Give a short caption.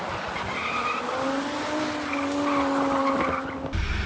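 Ford Falcon sedans drifting: engines revving up and down with tyres squealing and skidding.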